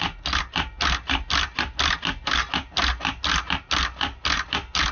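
3D-printed Enigma replica's rotor-stepping mechanism clicking as the rotors are stepped in quick succession, about five sharp clicks a second over a low steady hum. It is being run to see whether it misses steps, which its maker puts down to the stepping pawls being dropped only by gravity.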